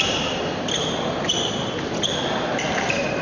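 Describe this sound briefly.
Fencers' shoes squeaking and feet stamping on the piste as they advance and retreat, a rapid irregular run of short high squeaks and knocks over the steady murmur of a large arena hall.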